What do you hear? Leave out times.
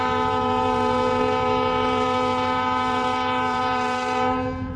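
Diesel locomotive horn sounding for a grade crossing.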